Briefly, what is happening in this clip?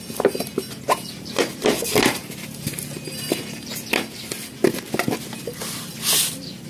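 Scattered light clicks and taps of plastic bottles and caps being handled while fuel and oil are mixed for a two-stroke engine.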